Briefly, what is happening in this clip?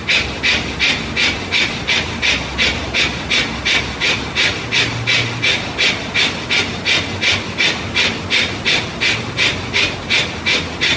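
A person doing a pranayama breathing round.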